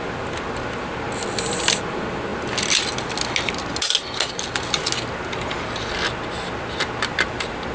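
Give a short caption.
Scattered sharp mechanical clicks, snaps and short ratcheting runs from a Pentax ME 35mm film SLR being loaded by hand: the back popped open, the film canister seated, the film advance lever wound and the back snapped shut.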